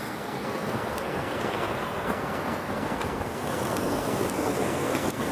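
Steady loud rushing of a fast-flowing mountain stream, with wind buffeting the microphone.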